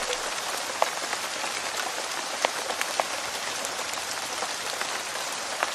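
Light rain falling steadily on pavement: a soft, even hiss with a few single drops ticking now and then.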